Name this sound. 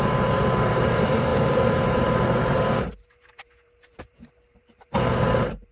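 lathe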